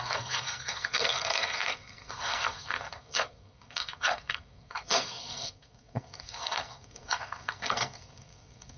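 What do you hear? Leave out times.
Sharp clicks and knocks of a glass spirit lamp's cap and metal tools being handled on a workbench, with rustling and scraping in between.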